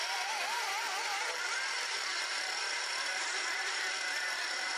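Several radio-controlled off-road buggies running together, their small high-revving motors rising and falling in pitch as they are throttled.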